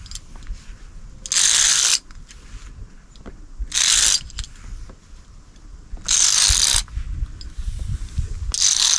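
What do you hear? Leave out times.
Via ferrata lanyard carabiners sliding along the steel safety cable.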